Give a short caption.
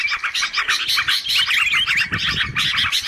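Dense, unbroken chorus of yellow-vented bulbuls (trucuk) and sooty-headed bulbuls (kutilang) chattering and calling over one another, played as a bird-trapping lure recording. Low sounds come and go beneath the chirping in a couple of places.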